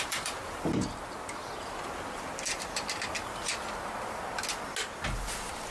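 Scattered clicks and knocks of an FX Indy air rifle being handled: a dull thud about a second in, then several sharp clicks, and a brief low rumble near the end.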